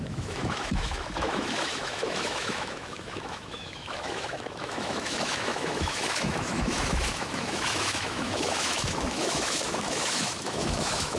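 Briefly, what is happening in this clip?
Water sloshing and splashing as someone wades through shallow marsh water in waders.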